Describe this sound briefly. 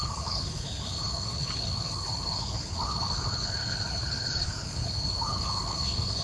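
Steady high-pitched drone of insects, unbroken throughout.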